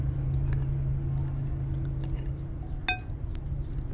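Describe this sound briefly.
Metal spoon and fork clinking and scraping on a glass plate.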